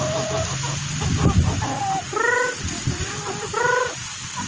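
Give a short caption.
Native chickens clucking and calling over and over in short pitched notes as they crowd round to be fed.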